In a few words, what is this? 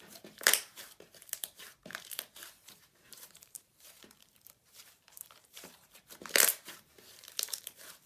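slime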